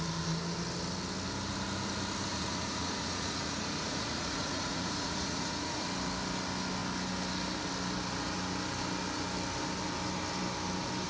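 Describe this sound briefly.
Twin Detroit Diesel 6-71 two-stroke engines of a Euclid TC-12 crawler dozer running steadily as it pushes dirt with its blade.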